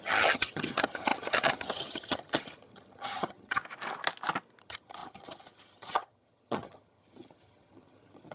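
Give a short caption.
Plastic shrink wrap being torn and crinkled off sealed trading-card boxes.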